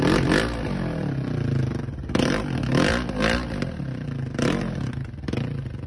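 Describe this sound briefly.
Dirt bike engine running and being revved again and again, its pitch rising and falling with each blip of the throttle.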